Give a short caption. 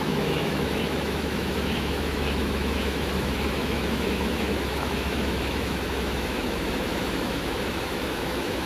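Shallow rocky river running over small rapids: a steady rush of water.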